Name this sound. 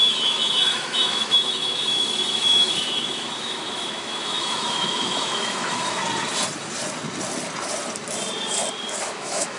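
traffic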